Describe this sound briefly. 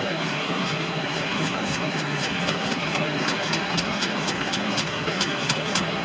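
A steady mechanical whir with a low hum, the workshop's ventilation running.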